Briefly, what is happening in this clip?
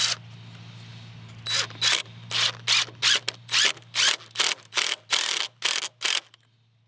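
DeWalt cordless impact driver driving screws through pocket holes into a 2x4.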